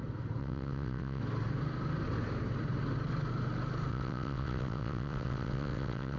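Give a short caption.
Yamaha Vixion motorcycle's single-cylinder four-stroke engine running steadily while under way, mixed with wind and road noise.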